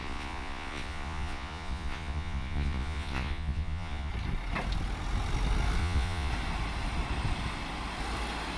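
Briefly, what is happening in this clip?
Caterpillar 936F wheel loader's diesel engine running hard while it loads a dump truck, its revs rising and falling as it dumps, backs off and drives in with a full bucket.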